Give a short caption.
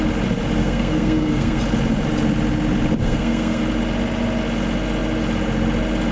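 Case CX39B mini excavator's diesel engine running steadily, heard from the operator's seat while the boom and arm are worked.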